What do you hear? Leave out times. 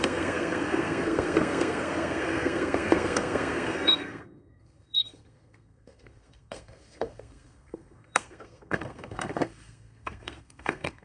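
Small robot vacuum cleaner running, its motor and brushes giving a steady whirring hum with faint ticks.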